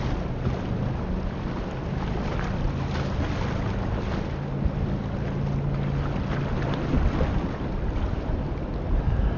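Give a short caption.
River water rushing and churning over small rapids around a whitewater kayak, with occasional short splashes and the low rumble of wind on the microphone.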